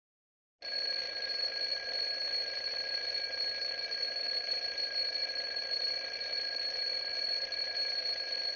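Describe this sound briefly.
Analogue alarm clock bell ringing.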